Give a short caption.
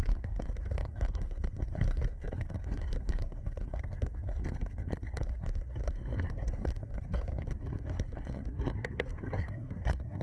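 Wind buffeting the microphone of a moving handlebar camera: a loud, steady low rumble with rough crackle, mixed with tyre noise on coarse asphalt.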